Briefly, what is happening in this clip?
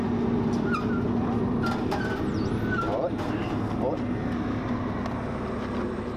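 An engine running steadily.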